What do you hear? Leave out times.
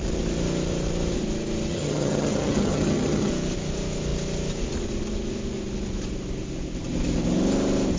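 Trophy truck engine heard loud from inside the cab at race pace, its pitch rising and falling as the throttle is worked.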